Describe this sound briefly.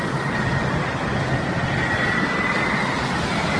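Turbofan engines of a Beriev Be-200 amphibious aircraft flying low, a steady jet rush with a high whine that slides down and back up in pitch.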